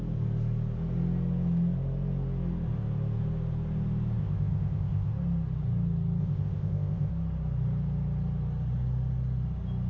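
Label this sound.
car engine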